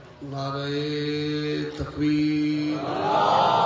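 A man's voice chanting into a microphone over a PA: long held notes starting about half a second in, a brief break around the middle, then a louder note that swells and bends near the end.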